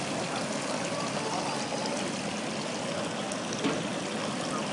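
Steady running and trickling water at an ornamental fish pond, with one faint click nearly four seconds in.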